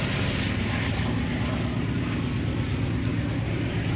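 BNSF diesel locomotives running with a steady low engine drone as they approach, with cars driving over the grade crossing in front.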